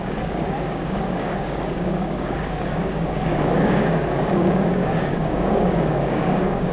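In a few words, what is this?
racing motorcycle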